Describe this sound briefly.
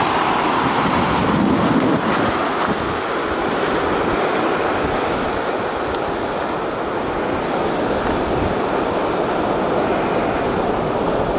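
Ocean surf washing in, rising and falling in slow swells, with wind rumbling on the microphone.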